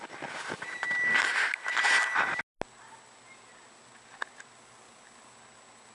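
Handling knocks and rustling of a camera being moved, with a steady high tone for about two seconds and one louder knock. The sound then cuts off abruptly to faint room tone with a couple of small ticks.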